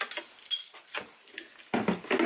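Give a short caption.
Steel tape measure and pencil handled against a thin plastic storage box: an irregular run of small clicks, taps and scrapes as the tape blade is pulled and laid over the box rim.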